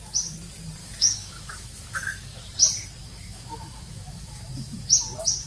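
Short, high bird chirps, about five of them at irregular intervals, each a quick slightly falling note.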